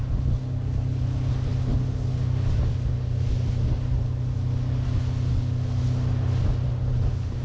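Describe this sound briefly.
Suzuki 50 hp four-stroke outboard running at a steady cruising speed, a constant low drone, with water rushing and spraying off the hull through the chop and wind on the microphone.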